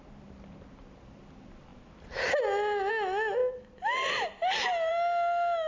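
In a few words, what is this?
crying woman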